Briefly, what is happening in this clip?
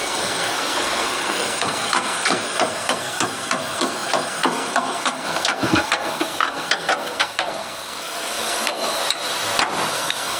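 Cutting torch hissing steadily as it cuts through the steel body of a 1937 Lincoln Zephyr.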